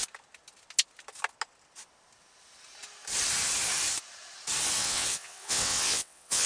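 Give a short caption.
Cordless drill running into pallet-wood boards in bursts of trigger pulls.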